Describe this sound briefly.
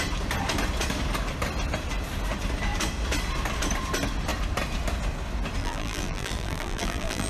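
Freight cars (covered hoppers and boxcars) rolling past on steel wheels: a steady loud rumble with rapid clickety-clack over the rail joints.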